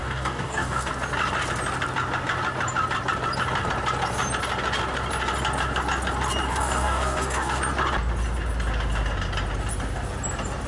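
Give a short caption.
Diesel engine of a Komatsu D20P mini bulldozer running steadily as it works, its rumble swelling several times under load.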